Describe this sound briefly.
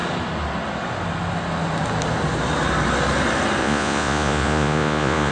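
Giant-scale RC plane's Titan 62 cc gasoline engine running steadily at low speed, slowly getting a little louder.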